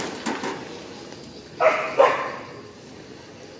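An animal barking twice in quick succession, about one and a half seconds in: two short, sharp calls less than half a second apart.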